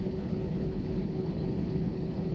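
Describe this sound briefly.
Inside the cabin of an Airbus A319 taxiing with its IAE V2500 engines at low thrust: a steady drone with a constant held tone over the rumble of the rolling aircraft.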